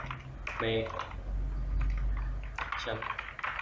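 Computer keyboard typing: a quick run of separate keystrokes as a line of code is entered.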